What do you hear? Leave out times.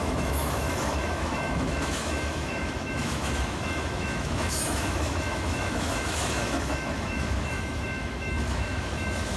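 Double-stack intermodal container train rolling past a grade crossing: a steady rumble of wheels on rail with scattered clacks and brief high squeals. The crossing's warning bell rings throughout as a steady high tone.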